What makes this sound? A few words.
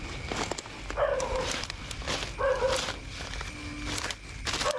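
dog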